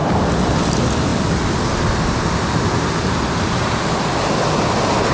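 Ocean surf breaking on a rocky cobble beach: a steady rush of waves.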